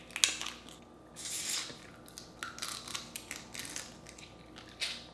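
Boiled crawfish shell cracking and snapping as it is pulled apart by hand: a string of sharp cracks, the loudest about half a second in. Short sucking sounds come as the meat is drawn out at the mouth.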